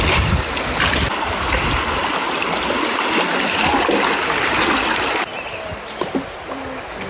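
River water rushing and splashing around a bamboo raft being poled downstream, with a few light knocks. About five and a half seconds in, it drops suddenly to quieter flowing water.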